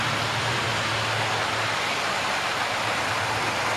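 Model Warship-class diesel locomotive and its coaches running along the layout track: a steady rushing of wheels on rail, with a low motor hum that fades about halfway through.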